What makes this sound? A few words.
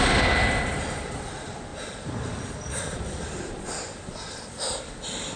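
medicine ball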